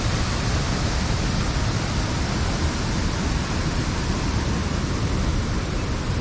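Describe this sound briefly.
Athirappilly Falls, a large waterfall, with its water rushing steadily and evenly.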